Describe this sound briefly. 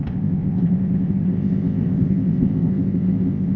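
Steady low rumble of a moving passenger train heard from inside the carriage.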